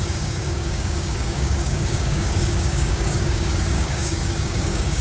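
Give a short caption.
Gravity-feed air spray gun hissing steadily as it sprays pearl white basecoat onto a car bumper.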